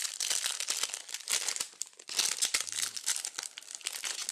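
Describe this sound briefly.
Gift-wrapping paper being unwrapped by hand, crinkling and tearing.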